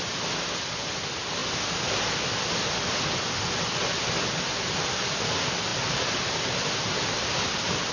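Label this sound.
waterfall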